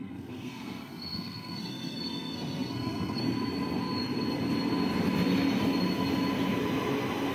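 Express train with ICF passenger coaches pulling into a station, its wheels rumbling on the rails and growing louder as the locomotive draws alongside. A high, thin squeal of the braking wheels runs over the rumble from about one and a half seconds in.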